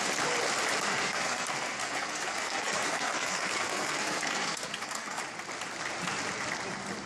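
Theatre audience applauding, a dense steady clapping that begins to die down over the last second or two.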